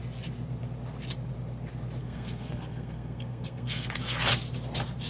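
Sheets of cardstock paper being picked up, slid and set down on a table: faint soft rustling and sliding, a little louder about four seconds in, over a faint steady low hum.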